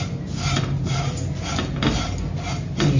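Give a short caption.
Spatula stirring dry flattened rice (poha) in a nonstick pan while dry-roasting it.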